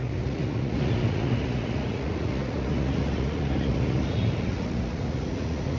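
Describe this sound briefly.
Steady city street traffic noise, with vehicle engines running.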